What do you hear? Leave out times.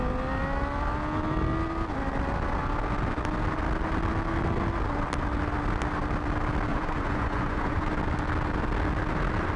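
Honda CB1000R inline-four engine heard from the rider's seat. The engine note drops as the throttle is eased.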